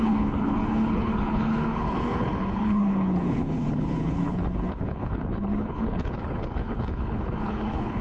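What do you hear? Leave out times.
RiMO electric go-kart motor whining steadily while driving, over a constant rushing noise.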